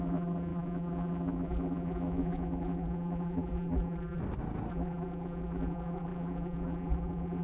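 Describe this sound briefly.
Go-kart engine running under load while lapping.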